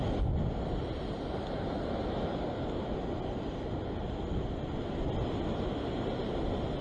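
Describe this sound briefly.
Ocean swell surging and breaking in white water against a rock ledge.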